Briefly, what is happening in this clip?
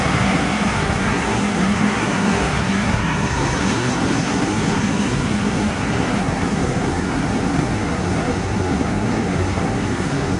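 Steady, loud vehicle and engine rumble with a low hum, like traffic or an aircraft's engines running.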